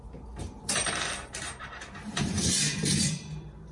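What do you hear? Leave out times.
Metal clinks and rattles from a chrome metal tube cart frame as its bottom joints are tightened with the supplied tool and the frame is handled.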